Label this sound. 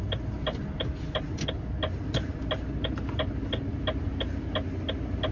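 turn signal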